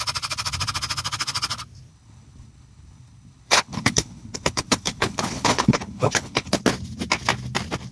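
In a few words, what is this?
ratchet wrench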